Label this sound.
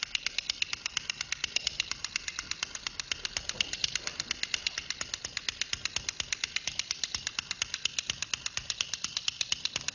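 percussion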